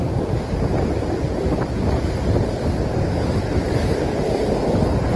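Surf breaking and washing up the beach in a steady rush, with wind buffeting the microphone.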